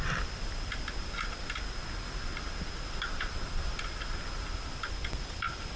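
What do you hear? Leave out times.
Irregular light clicks and taps of a hand tool against the plastic expansion tank and radiator assembly while its mounting screw is undone.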